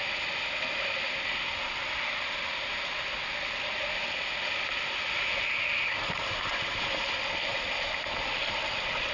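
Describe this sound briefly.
Steady rush of a shallow river running over rocks and small rapids, with occasional splashes from people wading through the current.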